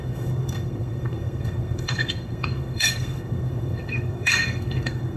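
Metal spoon clinking and scraping against a glass dish while scooping ice cream. There are a few ringing clinks, the loudest about halfway through and another about four seconds in.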